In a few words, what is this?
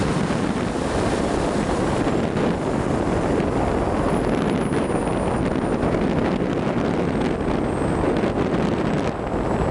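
model jet turbine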